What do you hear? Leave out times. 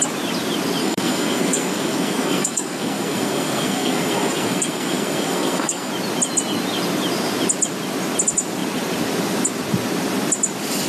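Steady rush of flowing river water, with short high chirps from birds scattered through it.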